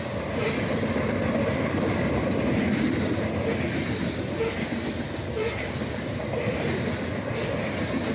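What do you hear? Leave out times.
Freight train cars rolling past close by: a steady rumble with steel wheels clattering over the rail joints.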